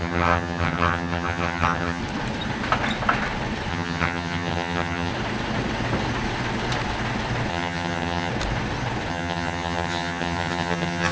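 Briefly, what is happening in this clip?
Vulcan Foundry 0-4-0 diesel shunter running steadily as it slowly draws two 1959 Northern Line tube-stock driving trailers along the track, with wheel clicks over the rails.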